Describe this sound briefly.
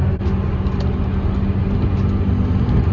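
Supercharged fourth-generation Toyota Camry cruising at highway speed, heard from inside the cabin: a steady, loud engine drone mixed with road noise.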